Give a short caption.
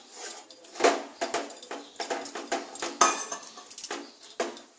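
Metal spoon stirring custard powder into cold water in a bowl, clinking and scraping against the bowl in quick, irregular strokes as the powder is worked into a thin batter.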